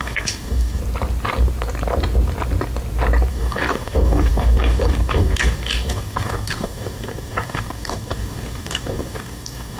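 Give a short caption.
A person chewing soft cream-cheese-filled injeolmi rice cake: irregular, wet mouth clicks and smacks.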